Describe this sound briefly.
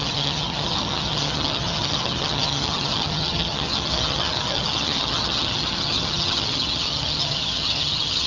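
A flock of many small birds chirping at once in a tree, making a dense, continuous high twittering without a break.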